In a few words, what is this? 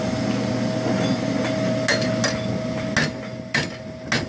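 hammer on anvil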